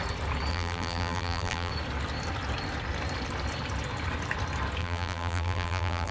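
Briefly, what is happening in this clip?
Small homemade tabletop fountain running: water bubbling out of the top spout and trickling and splashing down into a stone-filled basin, steady throughout, with a low steady hum underneath.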